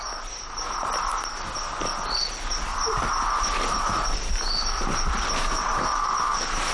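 Night insect chorus: crickets trilling in a steady, fast pulsing rhythm, with a short higher chirp repeating about every two seconds and a lower buzzing chorus that swells and grows louder. Scattered light clicks and rustles sound under it.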